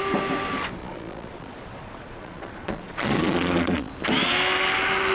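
Small electric screwdriver motor whirring in three short runs as it backs screws out of a microwave's sheet-metal cabinet: one at the start, then two more in the second half, each lasting about a second.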